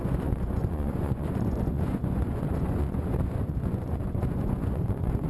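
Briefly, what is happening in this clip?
Wind buffeting the microphone of a camera riding along at road speed on a motorcycle: a steady, loud low rumble, with any engine sound buried in it.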